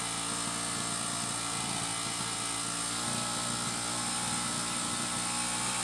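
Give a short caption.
A Hero Glamour motorcycle's single-cylinder four-stroke engine held steadily at high revs, its exhaust blowing into a balloon stretched over the silencer to inflate it.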